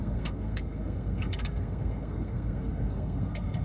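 Steady low rumble in a van's cab, with a few light clicks now and then.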